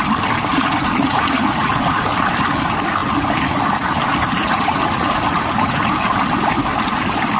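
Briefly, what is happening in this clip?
Stream water rushing over rocks, a steady, unbroken rush.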